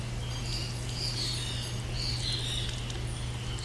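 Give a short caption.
Nature ambience: birds chirping over steady running water.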